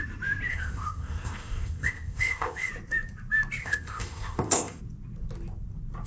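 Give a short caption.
Someone whistling: two runs of short notes stepping down in pitch.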